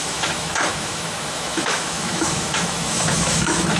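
Raindrops striking the window glass and sill in scattered, irregular ticks, with a faint low rumble swelling near the end.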